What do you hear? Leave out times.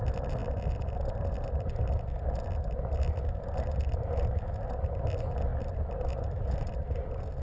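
PlasmaCar ride-on toy rolling continuously across the floor on its plastic wheels as it is steered along.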